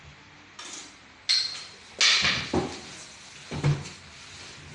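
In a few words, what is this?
clatter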